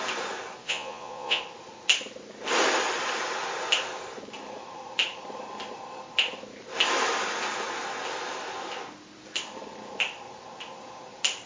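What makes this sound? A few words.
finger snapping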